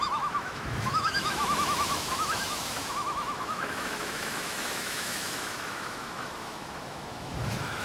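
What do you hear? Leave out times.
A bird calling in short groups of quick, arched chirps, over a steady wash of water and wind noise with a few low thumps.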